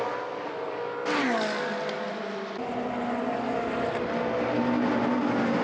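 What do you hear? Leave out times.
GT race car engines running at racing speed.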